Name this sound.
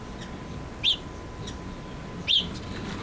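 songbird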